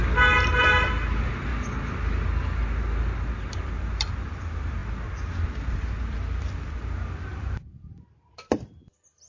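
Steady outdoor rumble with a vehicle horn tooting briefly about half a second in and a few light clicks. Near the end the sound drops to quiet and there is a single sharp thwack: a crossbow arrow striking the cardboard target.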